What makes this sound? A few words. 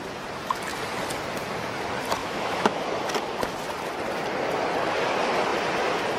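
surf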